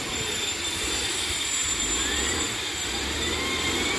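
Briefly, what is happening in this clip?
A multi-head rotary stone-surfacing machine grinding across the wet top face of a granite kerb, giving a dense, steady grinding noise.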